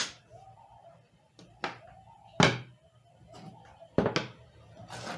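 Hand tools, a hammer and a screwdriver among them, being set down on a wooden workbench: several sharp knocks, the loudest a little before halfway. A brief scraping sound comes near the end.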